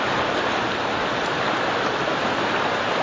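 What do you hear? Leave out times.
A fast-flowing river rushing over rocks: a steady, even rush of water.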